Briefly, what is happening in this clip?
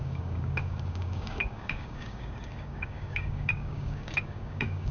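A wooden rolling pin rolled back and forth over ground beef sealed in a plastic zip-top bag on a wooden board: a low rolling rumble with irregular sharp clicks and crinkles from the pin and the plastic.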